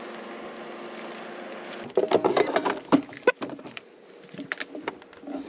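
Barramundi frying in a pan with a steady sizzle. From about two seconds in there is an irregular run of sharp clicks and knocks of utensils.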